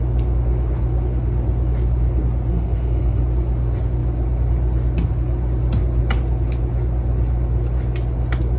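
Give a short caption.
Scattered light clicks and taps from a kitten's paws and claws on a tile floor and a plastic litter box as it pounces after a laser dot.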